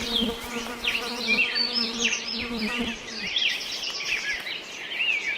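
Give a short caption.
Summer meadow ambience: many small birds chirping and singing continuously, with buzzing insect trills at intervals.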